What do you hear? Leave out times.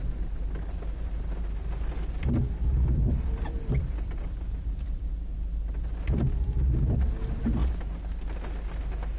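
Car windscreen wiper sweeping on an intermittent setting.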